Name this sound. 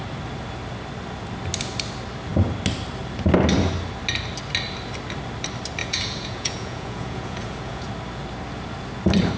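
wrench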